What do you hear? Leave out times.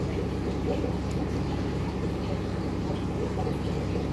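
Steady low underwater rumble and churning water noise, picked up by a camera submerged in an aquarium tank.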